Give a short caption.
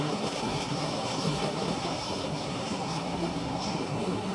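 Homemade pressurized diesel burner firing, its radial blower fan turned up for more air: a steady rushing noise of the fan and the oil flame. The burner is lit and holding a sustained flame.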